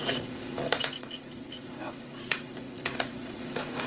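Light metallic clicks and rattles, scattered and irregular, from a spool of 26-gauge copper craft wire being handled and unwound, over a steady low hum.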